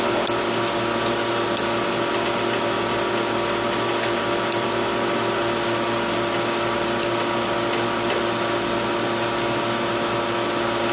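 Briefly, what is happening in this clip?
Steady electrical hum made of several constant tones over a faint hiss, with a faint click or two.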